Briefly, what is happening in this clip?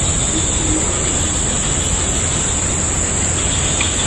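A steady, high-pitched drone from a chorus of forest insects, unbroken throughout.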